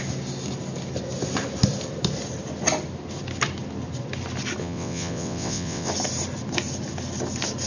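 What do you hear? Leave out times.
A sheet of A4 printer paper being folded and creased by hand into a paper airplane.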